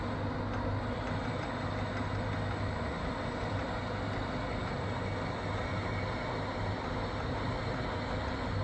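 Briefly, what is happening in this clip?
Metal lathe running with a steady motor hum while a cutting tool turns down a spinning metal workpiece, a continuous hiss of cutting over the hum.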